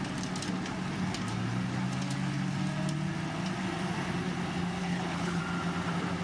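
Heavy diesel construction machinery running steadily, with a second engine coming in about a second in and rising slightly in pitch. Scattered sharp cracks and clicks sound over the engines.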